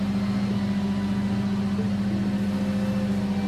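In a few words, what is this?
motor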